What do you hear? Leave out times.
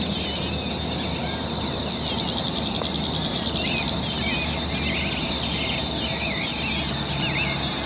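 Birds chirping and calling, many short chirps over a steady high-pitched whine.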